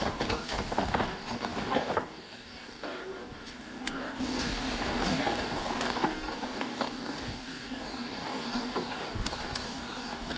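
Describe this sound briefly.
Mountain bike ridden fast down a dirt forest trail, heard from a camera on the rider or bike: a dense rumble of tyres on dirt and rushing air, with the bike rattling and knocking over bumps.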